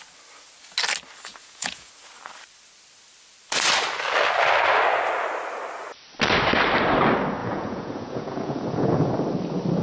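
Two rifle shots from a Mauser 48A bolt-action rifle in 8x57 JS, about two and a half seconds apart, each a sharp crack followed by a long rolling echo. A few short clicks come before the first shot.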